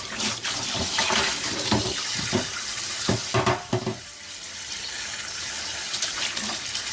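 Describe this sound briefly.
Kitchen tap running into a glass bowl in a stainless-steel sink while garlic chives are swished and rinsed by hand.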